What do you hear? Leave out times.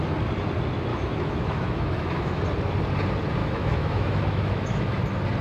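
A Ford hot farm pulling tractor's engine running loud and steady.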